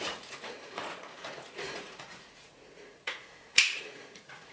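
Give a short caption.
Water running from a tap into a sink.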